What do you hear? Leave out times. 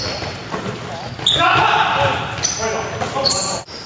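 Basketball game on a hardwood gym floor: a ball bouncing on the boards as it is dribbled, sneakers squeaking in short high chirps, and players calling out, all echoing in a large gym.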